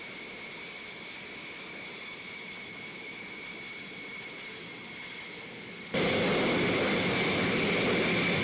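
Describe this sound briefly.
F-16 fighter jet engines running at idle as the jets taxi: a steady high-pitched whine over a rush of exhaust.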